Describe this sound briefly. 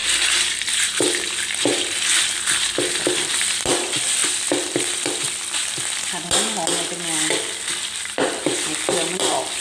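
Red curry paste frying in hot oil in a wok, stirred and scraped with a metal spatula.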